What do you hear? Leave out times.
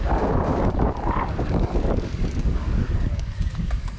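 Bicycle ridden hard over a rough dirt race course, heard from a camera on the bike or rider. Wind buffets the microphone over the rumble of the tyres, and the frame rattles and knocks over bumps again and again.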